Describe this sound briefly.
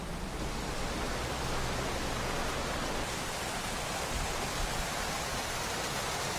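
Steady rushing of a mountain stream and waterfall tumbling over rocks.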